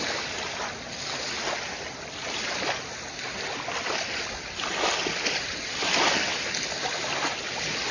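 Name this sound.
lake waves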